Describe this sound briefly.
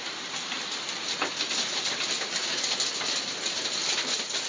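Hailstorm: hailstones and rain pelting grass, leaves and stone paving. It makes a steady, dense patter of countless small ticks.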